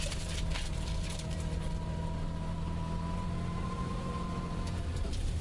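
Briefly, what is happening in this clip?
1977 Isuzu Gemini coupe's 1600cc four-cylinder engine running hard, heard from inside the cabin.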